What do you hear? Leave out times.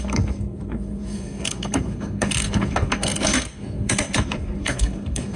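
Hand socket ratchet clicking in short irregular runs as a bolt is turned, with occasional clinks of steel tools.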